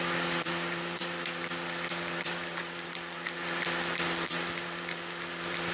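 A dozen or so sharp, irregular clicks from a foundation bottle's pump being pressed and handled, over a steady electrical hum.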